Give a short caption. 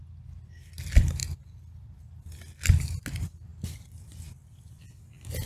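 Loppers cutting and tearing through the dense, matted roots of a root-bound cat palm's root ball.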